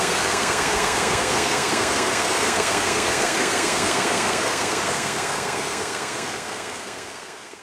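Shallow mountain river rushing over stones and rocky shallows, a steady even rush that fades out over the last three seconds.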